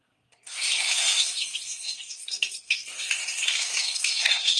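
Dried red chilies hitting hot oil in a wok, sizzling and crackling steadily from about a second in: the tadka (tempering) being made.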